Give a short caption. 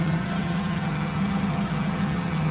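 1979 Scorpion Whip 440 snowmobile's Cuyuna two-stroke twin running under load while the sled breaks trail through snow, heard close up from its hood.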